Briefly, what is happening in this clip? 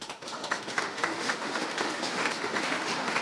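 Audience applauding.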